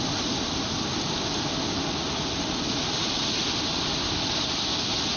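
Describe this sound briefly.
Ocean surf.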